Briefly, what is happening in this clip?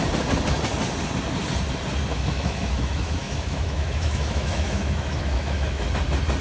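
Canadian Pacific SD70ACU freight locomotive sounding its horn as it approaches.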